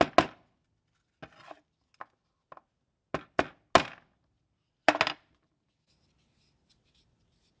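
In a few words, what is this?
tool handling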